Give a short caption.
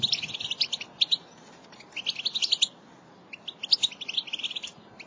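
A flock of European goldfinches twittering.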